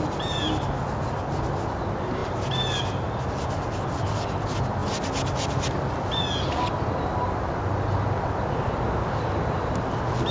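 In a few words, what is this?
bird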